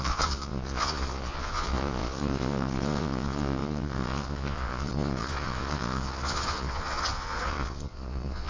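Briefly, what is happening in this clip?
Wind rushing over an action camera's microphone during a fast downhill mountain bike descent, with tyres rolling over dirt and scattered knocks and rattles as the bike hits bumps.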